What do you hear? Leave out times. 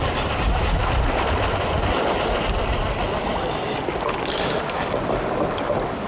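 Multiplier casting reel being wound in to retrieve the line after a cast, its gears ticking steadily.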